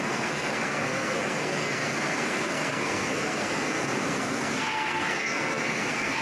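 Steady mechanical din of a locomotive repair shop, an even noisy rumble, with faint whining tones coming in about four and a half seconds in.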